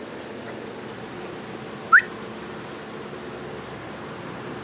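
A Labrador Retriever puppy gives one short, high-pitched yelp that rises in pitch, about two seconds in, over a steady low background hum.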